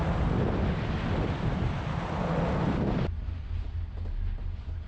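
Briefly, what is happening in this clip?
Heavy, steady rumble of the icebreaker USCGC Healy under way, its hull grinding and crushing through Arctic sea ice, with water rushing along the hull and wind on the microphone. The sound changes abruptly a few times.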